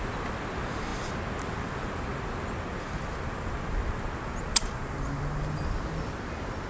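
Strong wind buffeting the microphone in a steady low rumble, with a single sharp crack a little over four and a half seconds in: a shot from an Umarex Gauntlet 2 .22 PCP air rifle.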